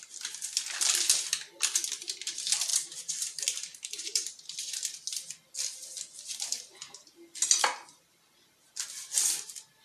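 Parchment paper crinkling and rustling as biscuit dough is pressed and rolled into a log in it and then unwrapped, with a sharper tap about seven and a half seconds in.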